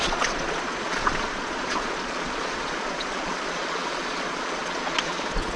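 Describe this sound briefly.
River water running over a shallow, stony riffle: a steady rushing hiss, with a few faint clicks scattered through it.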